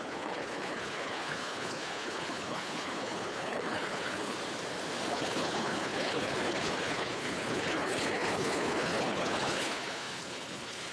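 Ocean surf breaking and washing up the sand, a steady rushing that swells to its loudest about eight and a half seconds in, then eases.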